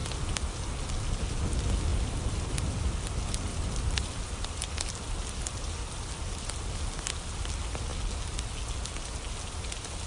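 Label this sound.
rain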